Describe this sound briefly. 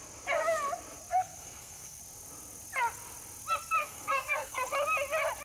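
Pack of rabbit hounds baying as they trail a rabbit. A few single yelps come first.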